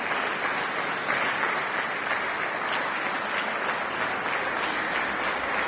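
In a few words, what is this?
applause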